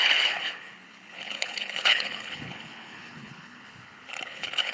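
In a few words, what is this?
frisbee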